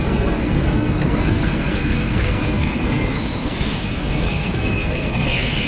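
LAN cable pair-twisting machine running on a test before delivery: steady machine noise from its rotating pulleys and reels, with a higher hiss coming up about two seconds in.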